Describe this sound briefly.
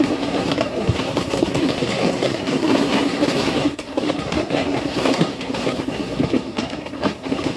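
Packing material, including bubble wrap, rustling and crinkling steadily inside a cardboard box as a toy is dug out, with many small clicks and knocks.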